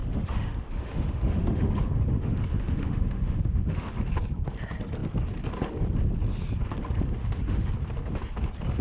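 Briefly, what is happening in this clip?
Mountain bike descending a dirt trail at speed: tyres rolling over packed dirt and rocks, with the chain, frame and suspension rattling and clacking over every bump. A steady low rumble of wind buffets the microphone underneath.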